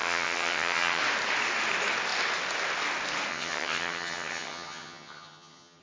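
Concert audience applauding in a hall, the clapping dying away over the last two seconds.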